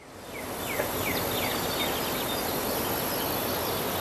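Outdoor ambience fading in: many short, falling bird chirps over a steady high-pitched insect drone and a soft hiss.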